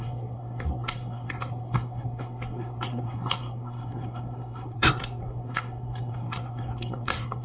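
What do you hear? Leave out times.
Close-up chewing and biting of roasted turkey leg and rice, with scattered wet smacks and clicks of a spoon.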